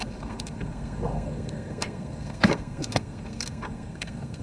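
Ratchet and 14 mm socket on the oil-pan drain bolt, being worked to break the bolt loose: a few scattered metallic clicks and clinks, the sharpest about two and a half seconds in.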